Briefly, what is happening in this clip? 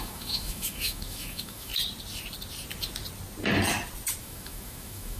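Small plastic jars and toy figures being picked up and set down on a table: a handful of separate taps and knocks.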